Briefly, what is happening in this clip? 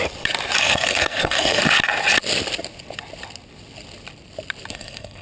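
Rustling and scraping as a dog moves through dry leaves and grass, heard through a camera strapped to its collar, with the mount rubbing and knocking against the dog.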